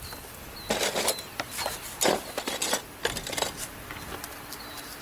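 Handling noise from foam pool coping pieces and plastic coping clips being moved and set: scattered knocks, rustles and scrapes, the loudest about two seconds in.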